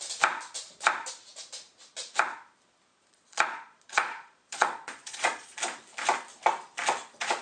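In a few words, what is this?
faucet, knife chopping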